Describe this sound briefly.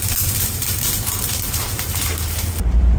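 Fried rice stir-frying in a metal wok: a steady sizzle with the spatula scraping and clicking against the pan.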